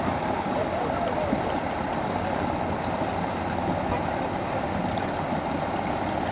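Outboard motors of a fleet of small aluminum fishing boats running at speed together, blending into one steady drone.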